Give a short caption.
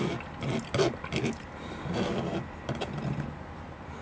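Chopsticks clicking and scraping on a plastic cutting board and a takeaway bowl while scooping up spilled hashed beef sauce, with chewing in between.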